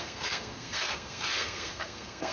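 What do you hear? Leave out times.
Soft rustles and light scrapes of hands and clothing handling a heavy steel telescope mount as it is swung around, with a faint low hum underneath.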